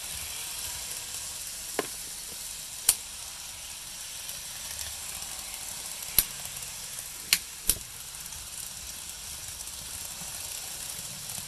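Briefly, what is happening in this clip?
N-scale model trains running on sectional track: a steady whirring hiss of motors and wheels, broken by several sharp clicks at irregular intervals.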